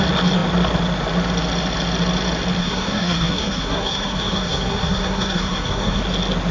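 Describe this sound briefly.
Kawasaki KLE 500's parallel-twin engine running under way on a gravel trail, heard through an onboard camera with wind and tyre noise.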